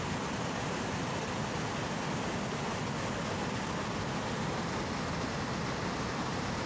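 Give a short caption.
Steady rushing roar of whitewater from a river in flood, breaking over a standing wave.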